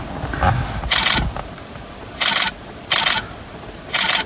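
Single-lens reflex camera shutter firing in continuous bursts: about five short runs of several rapid clicks each, roughly a second apart.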